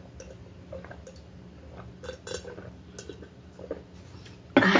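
Soft swallowing and wet mouth sounds of someone drinking juice from a glass: small irregular clicks and gulps. Near the end comes a short loud burst of sound.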